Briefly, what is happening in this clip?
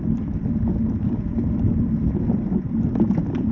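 Motor scooter running steadily as it rides along, a low rumble with a constant hum and road and wind noise.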